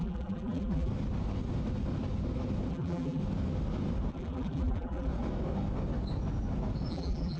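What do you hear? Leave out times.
Roma–Giardinetti narrow-gauge train running with a steady low rumble.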